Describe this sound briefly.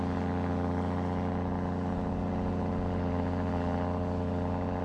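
Large diesel engine of a heavy earthmoving machine running at a steady, held speed.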